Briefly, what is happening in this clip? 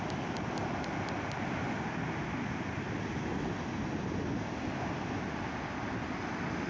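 Ocean surf breaking and washing up a sandy beach.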